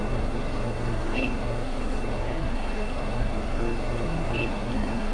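Steady rushing outdoor background noise at an even level, with two short high chirps about three seconds apart.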